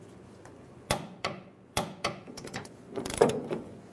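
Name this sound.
torque wrench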